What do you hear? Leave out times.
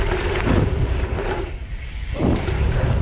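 Wind rushing over an action camera's microphone as a mountain bike is ridden along a dirt trail.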